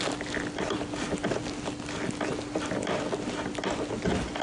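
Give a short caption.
Scattered light metallic clicks and taps as a small socket is turned by hand on the mounting screws and bolts of a carbon-fibre side skirt, over a steady low hum.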